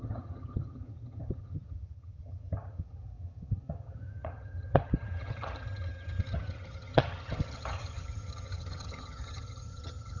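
Model Cessna 182's motor giving a thin, steady whine as the plane rolls out on tarmac after landing. The whine rises a little about three and a half seconds in and steps down about six and a half seconds in. Sharp clicks and knocks are scattered throughout, the loudest about four and a half and six and a half seconds in.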